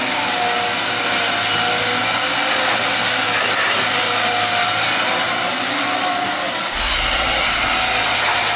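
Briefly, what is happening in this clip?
Caterpillar 312B hydraulic excavator's diesel engine running under load as it digs, its pitch rising and falling with the work of the hydraulics. Now and then come sharp clanks of the bucket and rocks.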